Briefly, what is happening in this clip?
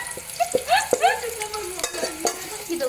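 Sliced onions sizzling in oil in a rice cooker's aluminium pot, with a metal spoon scraping and stirring them. Intermittent sliding, pitched sounds come and go in the background and make up the loudest moments.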